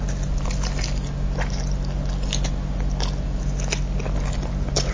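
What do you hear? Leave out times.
Chewing and biting into a large beef-tendon meatball (bakso urat) coated in spicy sambal, picked up close by a chest clip mic.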